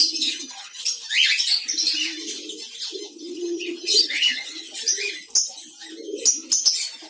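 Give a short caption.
Diamond doves cooing over and over, with brief wing flutters and small clicks among the calls as birds move in the cage.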